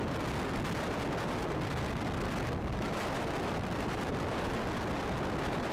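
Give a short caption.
Loud, steady wind buffeting the microphone of a moving vehicle, mixed with the rush of travel along the road.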